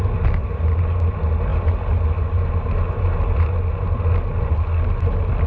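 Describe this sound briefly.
Steady low rumble of wind on the microphone of a handlebar-mounted camera on a road bike riding at about 23 to 27 mph, mixed with tyre and road noise.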